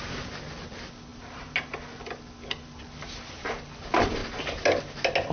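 Metal clicks and knocks of a wrench on the drain plug of a Porsche 356 transaxle as the plug is cracked loose, with a louder knock about four seconds in. A steady low hum runs underneath.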